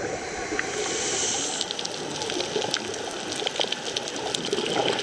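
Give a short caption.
Scuba breathing heard underwater.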